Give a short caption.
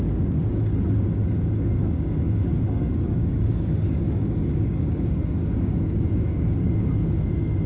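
Boeing 737-800's CFM56 jet engines heard from inside the cabin.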